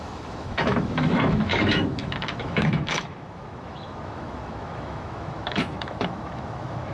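Mechanical clanking and ratcheting clicks for about two and a half seconds, starting about half a second in, then two sharper clicks a few seconds later, over a steady background noise.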